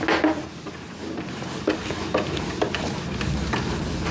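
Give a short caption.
A cloth rubbing across a whiteboard, wiping it clean, with a few short knocks and clicks.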